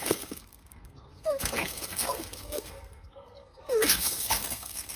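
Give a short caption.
A small puppy giving several short, high yelps that fall in pitch, while guarding a piece of meat from a much bigger dog.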